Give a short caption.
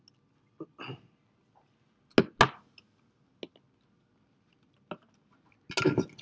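Clinks, knocks and rattles of a metal drink can being handled close to a handheld microphone.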